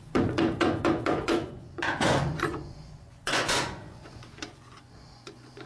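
A wrench working the spark plug loose from a small two-stroke leaf blower engine: a quick run of metal clicks, about four a second, then two louder knocks of metal.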